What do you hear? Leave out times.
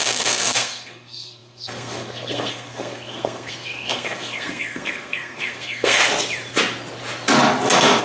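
Electric arc welding on a steel-tube frame.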